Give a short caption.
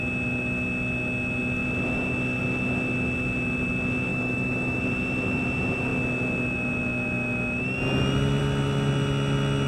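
Motor and propeller of a Skywalker FPV model plane, heard through its onboard camera: a steady, high-pitched whine.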